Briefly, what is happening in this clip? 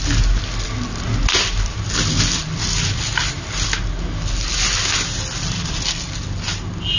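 Clear plastic bag crinkling and rustling in irregular crackles as a keyboard is pulled out of it.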